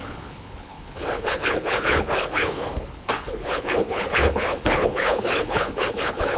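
Leather shoe sole being rubbed to wet it with water, quick back-and-forth rubbing strokes about four or five a second, starting about a second in; this dampening softens the leather so the hobnails go in easily.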